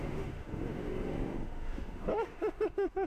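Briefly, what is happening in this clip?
A motorcycle engine running as the bike rides off.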